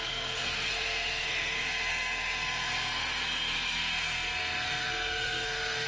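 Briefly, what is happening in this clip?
OMAG five-axis CNC machining centre's spindle driving its tool through marble, roughing out a vase: a steady, loud grinding with several held whining tones.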